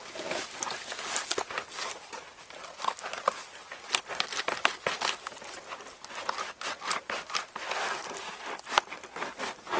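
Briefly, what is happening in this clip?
Birch bark being pried loose from a felled birch log along a lengthwise cut, with irregular crackling, crinkling and small tearing sounds as it parts from the wood.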